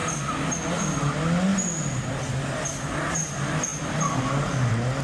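Datsun Sunny pickup's engine revving up and down, its pitch rising and falling several times, as the truck slides with its rear wheels spinning on wet pavement, with short high tyre squeals repeating throughout.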